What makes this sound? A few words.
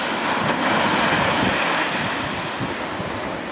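ocean waves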